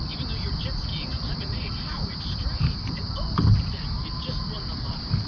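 Steady, high-pitched chorus of insects, likely crickets, over a low rumble. A single thump comes a little over halfway through.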